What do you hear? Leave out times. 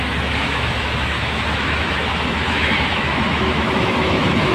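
Highway traffic.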